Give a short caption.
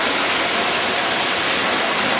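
A gold dredge's machinery and process water running steadily: a loud, dense, even rush of noise with a few faint steady hums in it.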